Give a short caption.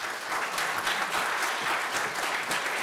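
Audience applause.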